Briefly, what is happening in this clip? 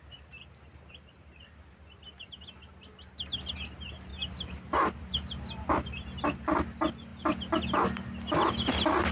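Desi chicks peeping continually in high, short chirps while a desi hen clucks.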